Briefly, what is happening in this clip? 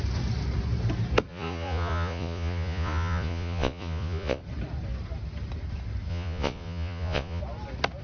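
Steel cleaver chopping through a trevally head on a wooden log chopping block: a series of sharp, unevenly spaced chops, about seven in all.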